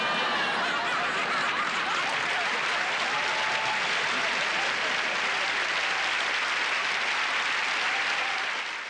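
Studio audience applauding steadily, fading out and cutting to silence near the end.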